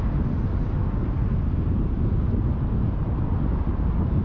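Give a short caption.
Steady noise of a car being driven, mostly a low rumble with no changes in pace.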